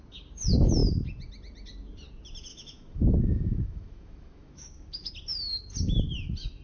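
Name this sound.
bird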